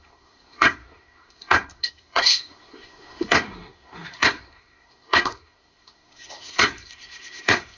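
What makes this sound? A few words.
hammer on anvil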